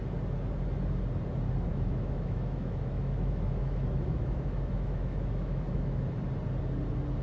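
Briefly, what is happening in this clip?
Steady low drone of vehicle engine and tyre noise while driving along a highway.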